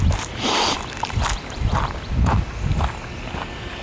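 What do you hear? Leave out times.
Footsteps crunching over dry leaf litter and gravel at an uneven walking pace.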